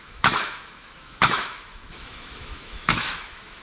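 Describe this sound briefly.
Nails being driven into the wooden purlins and trusses of a pole-barn roof.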